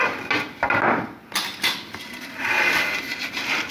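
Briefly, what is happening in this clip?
Kitchen handling noise.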